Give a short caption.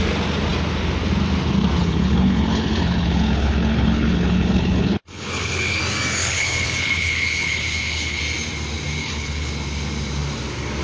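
Heavy diesel trucks hauling container trailers up a hill drive past one after another, their engines running under load with a steady low drone.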